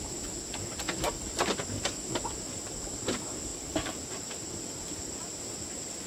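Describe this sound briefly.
Chickens clucking, with scattered clicks and knocks.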